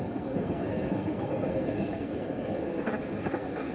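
Double-stack intermodal freight train rolling past, its wheels on the rails giving a steady rumble.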